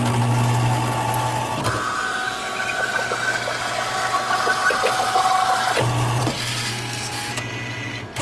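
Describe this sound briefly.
Photocopier running with a steady hum.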